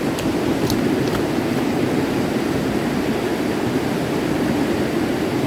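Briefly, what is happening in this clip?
Running stream water rushing steadily.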